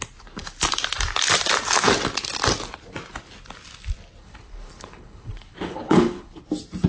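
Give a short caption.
Close-up handling of glossy slime and clay.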